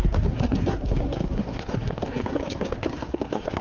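Horse hooves clip-clopping: a quick, irregular run of short knocks, with a low rumble fading out in the first half second.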